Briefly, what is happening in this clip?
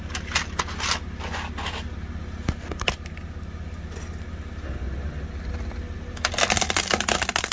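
A car's tyre rolling slowly over objects and crushing them, with scattered cracks and crunches over the low, steady rumble of the car's engine.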